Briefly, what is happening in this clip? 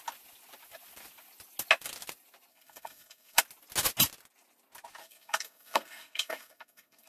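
Paper templates and tape rustling and crinkling as they are handled and stuck down onto wood.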